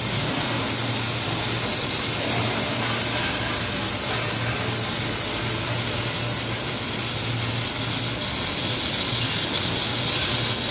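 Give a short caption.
Robotic MIG welding arc from a Kemppi Kemparc welding system on a Fanuc robot arm, crackling and sputtering steadily as it lays a bead and throws spatter, over a steady low hum.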